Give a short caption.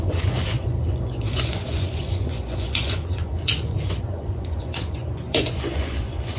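Close-miked mouth sounds of someone chewing a gyro: scattered sharp, wet clicks and smacks.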